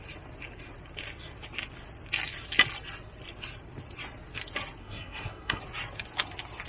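Footsteps and the metal tip of a walking pole tapping and scraping on wet asphalt, irregular clicks that grow louder and more frequent as the walker comes closer.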